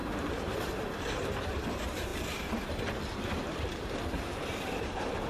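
Freight train's tank cars and boxcars rolling past at low speed: a steady rumble of steel wheels on rail, with a few scattered clicks at the rail joints.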